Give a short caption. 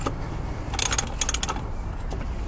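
Ratchet wrench on a 36 mm hex socket working the plastic oil filter housing loose.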